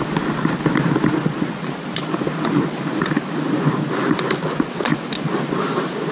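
A Winchester 37A single-shot break-action shotgun being handled: soft rustling of clothing and dry leaves with a few sharp clicks as the action is broken open and then snapped shut about four and a half seconds in.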